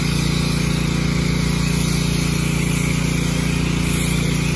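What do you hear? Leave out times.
Pressure washer motor running steadily with a constant low hum, and water spray hissing over it.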